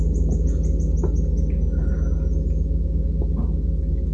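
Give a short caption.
Large suspended gong ringing on after being struck, a thick cluster of low tones slowly fading.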